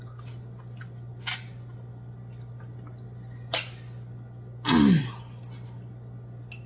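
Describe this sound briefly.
Close-up eating sounds while picking apart cooked black mussels by hand: a few sharp clicks of mussel shells against the wooden plate and soft chewing.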